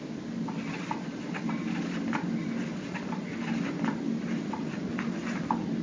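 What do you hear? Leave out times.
Cat's Meow battery-powered cat toy running.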